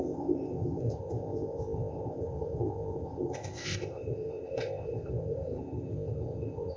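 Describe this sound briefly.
Tissue-making machinery running in a factory: a steady, muffled mechanical drone.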